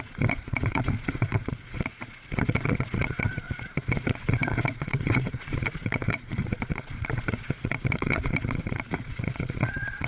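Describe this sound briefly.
Mountain bike rattling and clattering as it rides fast down a rough dirt forest trail: a dense, irregular run of knocks and rattles as the tyres hit bumps and roots, with a thin steady whine under it.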